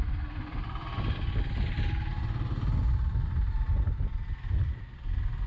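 Strong wind buffeting the microphone, with the steady drone of an engine running underneath it for the first few seconds.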